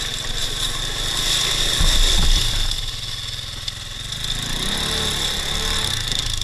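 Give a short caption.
Engine of a two-wheel-drive off-road motorcycle running steadily, heard from on the bike.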